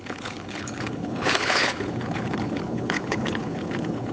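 Boxes and wrapping being handled as drinking glasses are unpacked: a run of small clicks and rattles, with a short rustle about one and a half seconds in.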